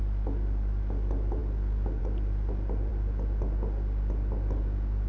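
Chalk scratching and tapping in short irregular strokes as Gurmukhi letters are written on a chalkboard, over a steady electrical mains hum.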